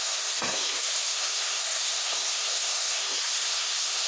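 Steady sizzling of sliced ridge gourd and potato frying in oil in an open aluminium pressure cooker, with one brief knock near the start.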